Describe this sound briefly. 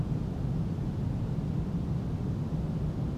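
Steady pink noise: a continuous, even hiss weighted toward the low end, with no change in level or character.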